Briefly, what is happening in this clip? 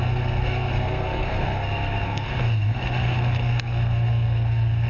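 2013 Honda CBR500R's parallel-twin engine through a Two Brothers aftermarket exhaust, under way on the road.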